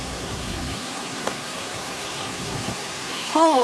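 Outdoor woodland ambience: a steady, even hiss, with a low rumble in the first second. A woman's voice starts near the end.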